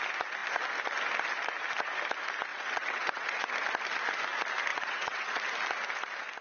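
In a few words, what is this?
applause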